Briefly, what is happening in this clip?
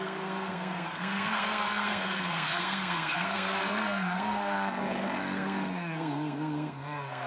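Lada 2107 race car's engine revving hard, the pitch climbing and falling again and again through gear changes and lifts for the corners.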